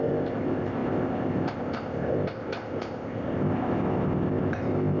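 Steady rushing din of a commercial kitchen's exhaust hood and gas range, with a few sharp metallic clinks of a ladle against a stainless pot between about one and a half and three seconds in.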